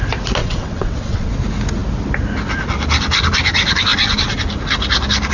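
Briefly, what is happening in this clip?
Quick back-and-forth scratchy rubbing on paper in several short spells.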